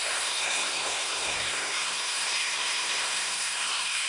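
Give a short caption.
Corded circular saw starting up and cutting through a wooden post, running steadily with a high whine that sinks slowly as the blade works through the wood.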